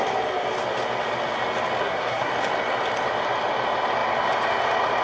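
Tamiya MFC-03 sound unit in a 1/14 RC Volvo FH16 tow truck playing its simulated diesel truck engine sound through the model's speaker while the truck drives, steady throughout. A sudden louder sound comes in right at the end.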